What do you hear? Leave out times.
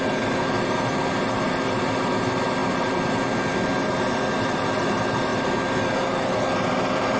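Custom-made solder fume extractor's fan running with a steady whir and a constant hum.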